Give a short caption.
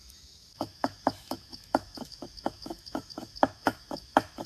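Insects buzzing in a steady, high-pitched drone.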